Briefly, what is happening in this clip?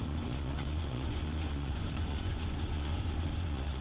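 Kioti DK40se tractor's diesel engine running steadily, driving a rear-mounted MK Martin Meteor PTO snowblower as it chews through snow and throws it out the chute.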